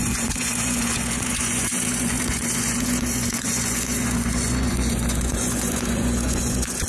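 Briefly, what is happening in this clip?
Stick-welding arc crackling and sizzling steadily as a rod is run along the cap pass of a steel pipe weld, with a steady low hum underneath.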